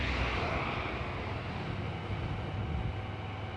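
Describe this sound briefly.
Motorcycle engine running steadily while riding along at even speed, heard from on the bike, with a constant low hum under the road and air noise.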